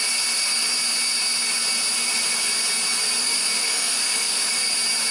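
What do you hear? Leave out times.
Band saw switched on.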